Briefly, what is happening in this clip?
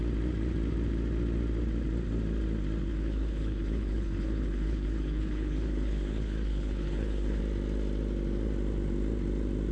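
Sport motorcycle engines running steadily at low revs, idling and rolling slowly with no hard revving. The closest is the BMW S1000RR's inline-four; other sportbikes are running around it.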